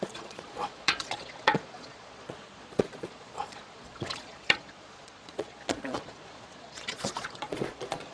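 Raw mutton legs going into a large aluminium pot of water, making irregular splashes and sloshing.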